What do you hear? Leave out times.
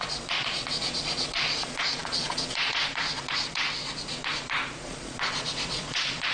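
Chalk writing on a chalkboard.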